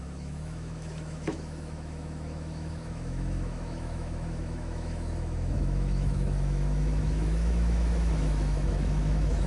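Mitsubishi Delica D:5 clean diesel engine running as the van drives along, its low drone growing louder about halfway through as it works harder. A single sharp tick comes about a second in.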